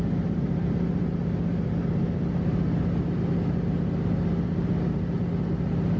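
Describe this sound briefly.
De Havilland Beaver floatplane's engine running steadily in cruise, heard inside the cabin as a loud, constant drone.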